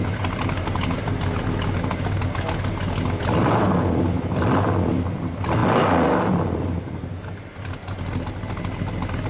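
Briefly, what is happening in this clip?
1968 Plymouth GTX's factory 426 Hemi V8 idling, heard at the exhaust tips.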